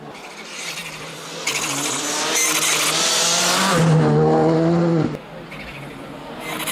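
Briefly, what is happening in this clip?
Škoda Fabia rally car's engine revving hard, its pitch climbing and dropping again and again through gear changes and throttle lifts.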